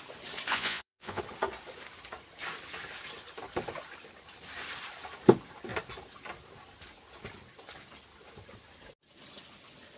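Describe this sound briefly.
Water scooped from a plastic basin and poured out, splashing onto a bamboo-slat floor in several stretches, with sharp knocks now and then as the scoop and basins are handled.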